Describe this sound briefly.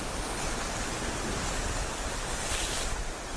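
Ocean swell surging and breaking in white water against a rock ledge, with wind buffeting the microphone in a steady low rumble.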